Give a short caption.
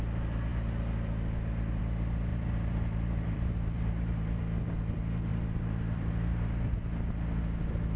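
Motorboat engine running steadily at an even speed, a low hum of several unchanging pitches over a constant hiss.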